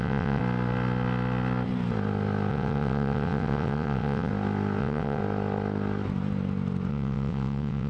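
Yamaha sportbike engine and exhaust heard on board, running at steady revs. The pitch dips slightly about two seconds in and again about six seconds in.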